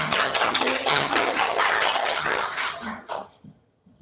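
Audience applauding, a dense patter of many hands clapping that dies away about three and a half seconds in.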